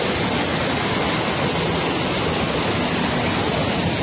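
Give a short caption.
Waterfall: water pouring steadily over rock ledges in a constant, even rush.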